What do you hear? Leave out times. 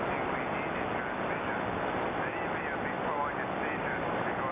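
Shortwave transceiver's speaker giving steady, loud band static and hiss, with a weak, distant sideband voice barely breaking through underneath: a faint long-distance station on a band with poor, fading conditions.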